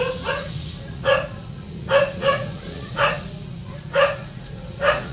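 A dog barking: about eight short barks spaced roughly a second apart, some coming in quick pairs.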